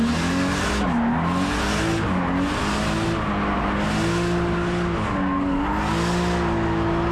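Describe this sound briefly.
BMW E36 drift car heard from inside the cabin.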